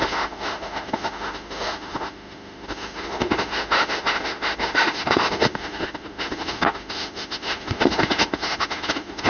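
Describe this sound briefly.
Hands handling and flexing a knobby rubber bicycle tyre.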